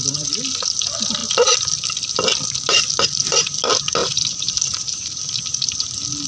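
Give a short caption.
Garlic and lemongrass sizzling in oil in a black wok, with a utensil scraping and clicking against the pan as they are stirred.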